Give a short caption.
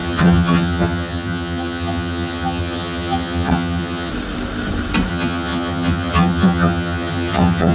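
A utensil stirring seafood in milk in a nonstick frying pan, with irregular taps and scrapes against the pan over a faint steady sizzle as the milk heats toward the boil.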